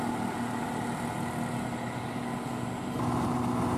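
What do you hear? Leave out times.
Heavy diesel truck engines running steadily.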